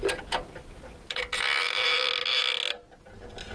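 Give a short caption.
Metal hurricane kerosene lantern being handled: light clicks and rattles of its wire frame and guard.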